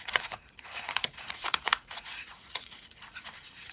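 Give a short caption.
Paper scraps rustling and crinkling as they are handled and shuffled through a stuffed paper pocket, with many irregular short, sharp crackles.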